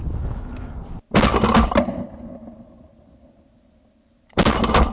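Shotgun shots at passing ducks, fired by two hunters: two loud bursts of several quick reports about three seconds apart, each trailing off in a fading echo.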